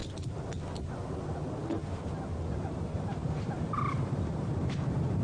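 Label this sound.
bird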